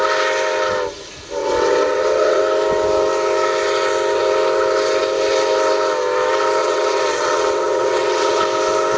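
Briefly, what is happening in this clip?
Chime whistle of a QJ 2-10-2 steam locomotive blowing one long chord as it approaches.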